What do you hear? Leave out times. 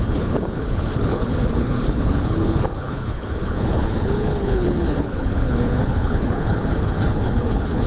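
Wind buffeting the microphone and tyre and road noise from a moving car, with faint engine hum underneath.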